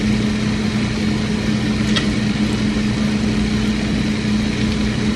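Steady low hum with a faint even hiss under it, and a couple of faint light clicks in the middle.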